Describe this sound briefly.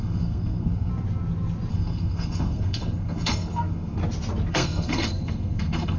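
Interior sound of a KiHa 185 series diesel railcar running along the track: a steady low engine and running drone, with wheels clicking and knocking over rail joints and points.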